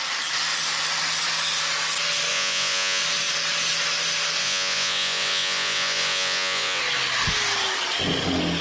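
Small corded angle grinder switched on and running at a steady high whine for about seven seconds, cleaning welding slag off a steel bracket, then switched off and spinning down over about a second. Light clatter of handling follows near the end.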